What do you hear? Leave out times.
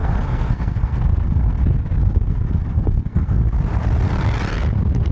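Heavy wind buffeting on the microphone at an open car window while driving, over a steady low road and engine rumble.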